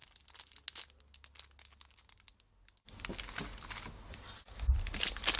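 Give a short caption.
Clear plastic packaging crinkling and crackling as a packaged foam squishy toy is squeezed and handled.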